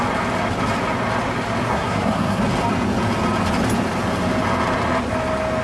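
Steady engine and tyre noise of a moving car, heard from inside the cabin.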